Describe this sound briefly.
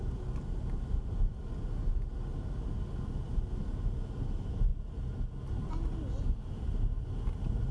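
Car interior noise while driving slowly on a rough dirt track: a steady low rumble of engine and tyres, with a couple of sharper knocks from the bumpy road surface.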